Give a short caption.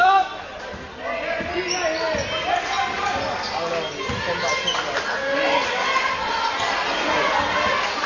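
Basketball bouncing repeatedly on a hardwood gym floor during play, over steady crowd chatter in a large gymnasium.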